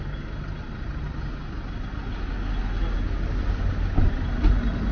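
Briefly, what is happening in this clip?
Street traffic ambience.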